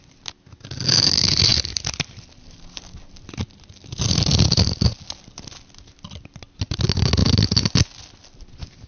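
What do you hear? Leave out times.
Crunchy dry bar soap being sliced with a knife and the cut pieces crushed and crumbled by hand: crisp cracks and snaps.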